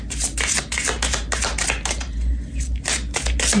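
A deck of oracle cards shuffled by hand: a quick, irregular run of soft card clicks and flicks.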